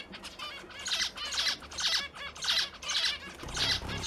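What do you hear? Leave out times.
Zebra finches calling.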